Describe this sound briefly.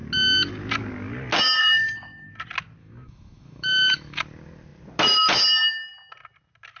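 Pistol shots fired slowly at a rack of AR500 steel plates.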